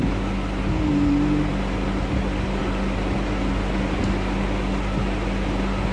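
Steady low machine hum over a constant hiss, with a brief faint tone about a second in.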